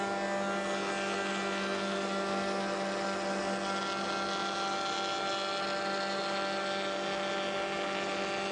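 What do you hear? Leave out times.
Table-mounted router running steadily at full speed with a bearing-guided rabbeting bit, a constant pitched hum, while a spotted gum board is fed past the bit to cut a rebate.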